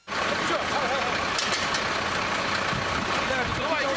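A stuck Mercedes-Benz box truck's engine running under load in deep snow, a dense steady noise that starts about a quarter second in. Men's voices are heard faintly over it as they push the truck.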